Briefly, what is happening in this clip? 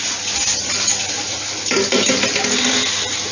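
Loud rushing noise like running water, with frequent clattering knocks mixed in.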